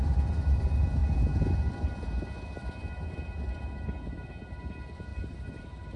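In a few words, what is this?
freight train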